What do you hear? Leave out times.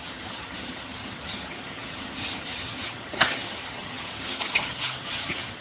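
Fingertips rubbing and massaging castor oil through short hair on the scalp: an irregular, scratchy rustling, with a few brief clicks.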